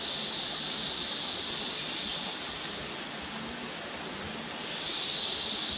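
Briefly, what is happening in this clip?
Forest insects buzzing in a steady high-pitched chorus.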